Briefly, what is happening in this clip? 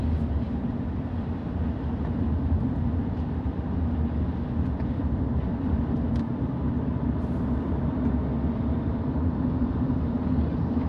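Car driving on rain-wet city streets.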